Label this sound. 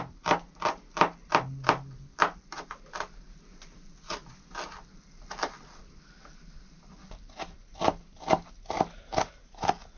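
knife chopping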